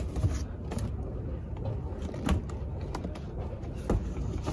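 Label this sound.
handling noise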